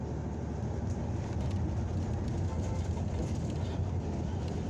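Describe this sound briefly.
Cabin sound of a 2004 NABI 60-BRT articulated city bus under way.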